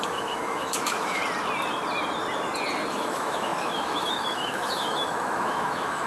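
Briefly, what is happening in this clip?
Wild birds chirping and singing in short high calls and trills over a steady rushing background noise.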